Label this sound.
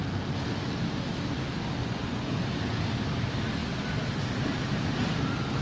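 road traffic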